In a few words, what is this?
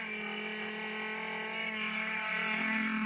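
nitro engine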